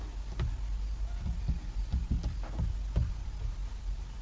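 Room tone with a steady low hum and a scatter of faint, soft taps: handling noise at the desk.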